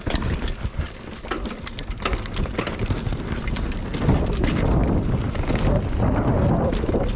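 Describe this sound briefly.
Mountain bike ridden fast down a dirt trail: wind rushing over the microphone and tyres rumbling on the ground, with the bike rattling and knocking over the bumps.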